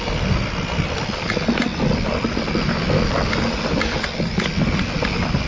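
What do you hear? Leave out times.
Mountain bike rolling down a dirt singletrack: a steady rumble of tyres and wind on the microphone, with frequent short clicks and rattles from the bike over bumps.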